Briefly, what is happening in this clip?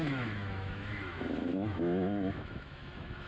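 Two-stroke enduro dirt bike being ridden hard off road. The engine note keeps rising and falling as the throttle is blipped and held and gears are changed, with short stretches of steadier, rougher running.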